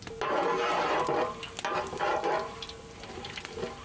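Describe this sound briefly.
Whole spices sizzling and crackling in hot oil and ghee in a large aluminium pot.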